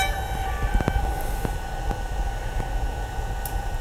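A freshly powered-on DJI Phantom 4 Pro drone booting up: a steady whine with a few soft clicks as it cycles through its start-up.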